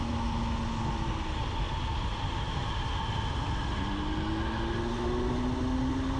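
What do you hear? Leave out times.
Wind rushing over the camera microphone with tyre and road rumble from a road bike coasting fast downhill. A steady high hum runs through it, and lower tones rise and fall several times.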